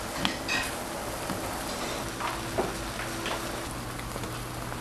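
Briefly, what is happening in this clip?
Slices of luncheon-meat ham sizzling on a hot oiled flat-top griddle, with a few sharp knocks as the slices are handled.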